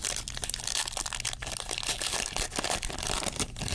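Foil wrapper of a Topps Stadium Club Chrome trading-card pack crinkling and tearing as it is ripped open by hand: a dense run of sharp crackles.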